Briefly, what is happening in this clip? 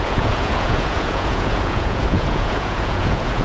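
A vehicle wading through deep floodwater over a road, its bow wave rushing and splashing along the front and sides, with the engine's low hum underneath.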